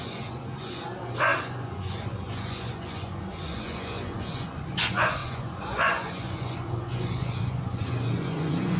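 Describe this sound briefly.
Spray paint hissing in short, repeated on-and-off bursts, with a dog barking a few times in between.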